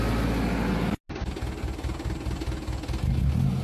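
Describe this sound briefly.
Diesel engine of a loaded Mitsubishi Fuso Canter dump truck labouring at crawling speed over a rutted mud track.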